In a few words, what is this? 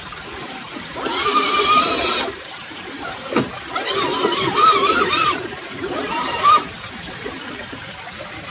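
RC car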